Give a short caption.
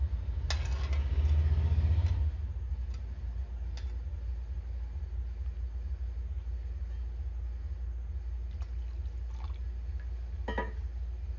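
A spoon stirring and scraping in a cooking pan, in short strokes over the first two-thirds, heaviest just before they stop. A steady low rumble runs underneath.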